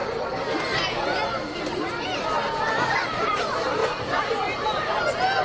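Spectators chattering: many voices talking over one another at a steady level, with no single voice standing out.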